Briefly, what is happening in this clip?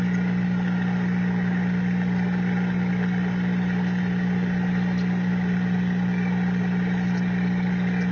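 Fish tank pump humming steadily as a low, unchanging electric drone.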